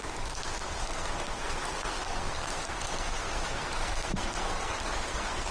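Light rain falling in a forest: a steady hiss with scattered drips, and one dull thump about four seconds in.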